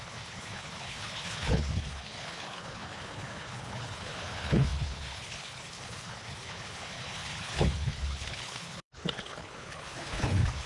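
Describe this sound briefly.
4-inch double-valve hydraulic ram pump working.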